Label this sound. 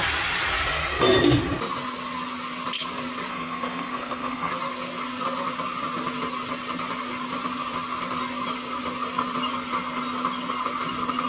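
pot lid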